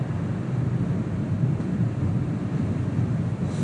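Steady background noise of a lecture recording, an even hiss with room noise and no clear event, with a brief soft hiss near the end.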